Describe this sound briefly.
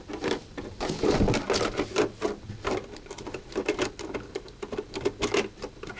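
Irregular clicking and rattling of hard plastic parts being handled, with some rustling, as the small toy claw machine and its loose cover are moved about.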